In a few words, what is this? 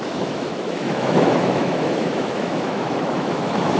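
sea waves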